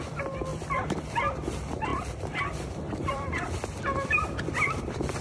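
A pack of rabbit-hunting beagles giving tongue on a rabbit's trail: a steady run of short, overlapping cries from several dogs.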